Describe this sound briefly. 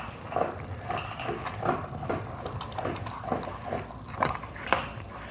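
Small dog eating dry kibble from a hand-held plastic bowl.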